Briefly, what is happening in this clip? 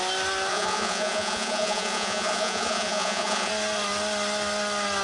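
Two-stroke chainsaw held at high revs while carving wood, its pitch sagging briefly now and then under load.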